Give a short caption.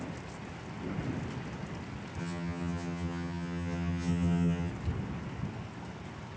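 Rain falling steadily with scattered drops ticking close by, and thunder rumbling low.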